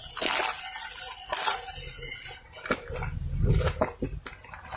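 Crisp, flaky pan-cooked flatbread being torn apart by hand: two short, sharp tears about a second apart, followed by faint chewing.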